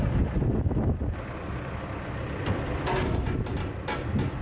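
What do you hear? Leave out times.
Heavy machinery at work: a telehandler's diesel engine running.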